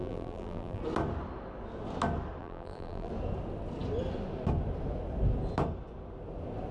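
A squash rally: four sharp cracks of the ball being struck by rackets and hitting the walls, about one to two seconds apart, over the murmur of a hall full of spectators.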